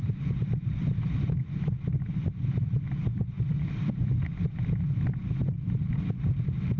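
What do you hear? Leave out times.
Skeeter bass boat running at speed across choppy water: loud, unbroken wind buffeting on the microphone over the boat's engine and hull noise.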